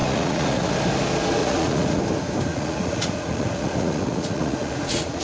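Cab noise of a Montana Boxer 2000 self-propelled crop sprayer with hydrostatic 4x4 drive, driving across a field. The engine runs steadily, then turns rougher with rattling about one and a half seconds in, with a few sharp clicks in the second half.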